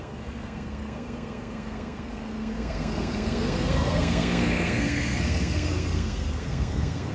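A car driving past close by on the street: engine and tyre noise grow louder to a peak about four to five seconds in, the engine note rising, then ease off a little.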